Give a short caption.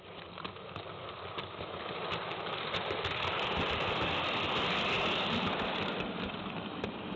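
Model electric train running with the camera riding on it: a loud, steady rattling run of motor and wheels on the track, thick with rapid clicks.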